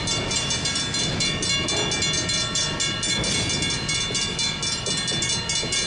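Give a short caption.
Railroad crossing bell, a Safetran hybrid bell, ringing continuously in fast even strikes over the low rumble of diesel switching locomotives and the clatter of freight cars rolling through the crossing, with a few louder knocks along the way.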